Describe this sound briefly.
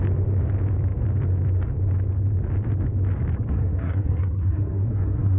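Wind rushing and buffeting over a small camera's microphone during a fast downhill descent on a paved road, a loud, steady rumble that doesn't let up.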